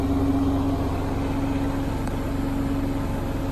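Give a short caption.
Hoover AXI front-loading washing machine in its 1600 rpm final spin: the drum and motor give a steady, loud whine that pulses gently and regularly over a low hum.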